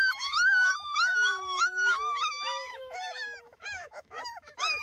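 A litter of young puppies whining and howling together in high, wavering cries, overlapping thickly at first, then breaking up about three seconds in into shorter, separate whimpers and yips.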